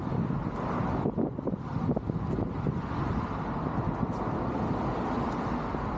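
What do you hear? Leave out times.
Steady road traffic noise from a stream of passing vehicles.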